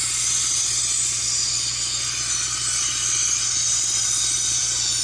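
Compressed shop air hissing steadily as it pressurizes a cylinder of a 2009 Toyota Corolla's 1.8 L four-cylinder engine through the spark plug hole. This is a pressure test for a blown head gasket between cylinders, which the mechanic takes for a cylinder-to-cylinder leak.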